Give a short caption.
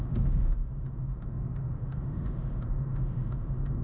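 Cabin sound of a 2022 Kia Cerato being driven: a steady low rumble of engine and tyres on the road.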